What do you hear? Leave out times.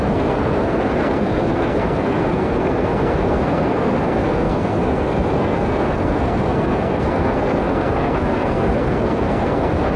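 Steady wind rush on the microphone of a moving motorbike, blended with road and engine noise.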